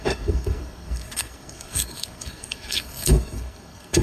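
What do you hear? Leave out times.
Irregular clicks, taps and light knocks of fingers handling and breaking cucumber pieces on a ceramic plate.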